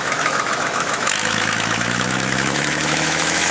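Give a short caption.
Someca 1300 DT tractor's six-cylinder diesel engine running as it drives.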